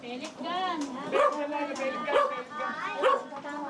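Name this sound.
dog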